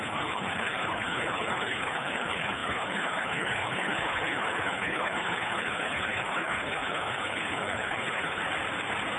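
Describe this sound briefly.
Heavy rain falling, a steady hiss of a torrential downpour.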